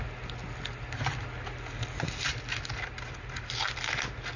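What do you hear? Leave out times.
Cardboard candy box being pried open by hand: scattered clicks and short scrapes and tears of paperboard.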